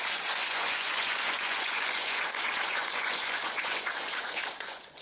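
Audience applauding at the end of a talk, a dense patter of many hands clapping that holds steady and dies away near the end.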